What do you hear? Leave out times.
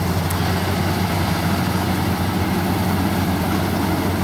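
Sumo World rice combine harvester's engine running steadily under load as the machine cuts ripe paddy, a constant low drone with the clatter of the cutting and threshing gear over it.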